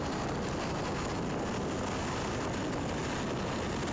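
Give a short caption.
Steady rushing noise of riding an e-bike through city traffic: wind buffeting the microphone over road and traffic noise, at a constant level.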